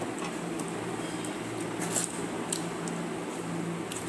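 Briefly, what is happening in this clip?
Wet, squishy eating sounds of hands working watered rice and chicken, with chewing and scattered sharp lip smacks and clicks. A steady low hum runs underneath.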